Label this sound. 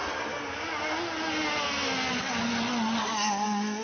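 rally car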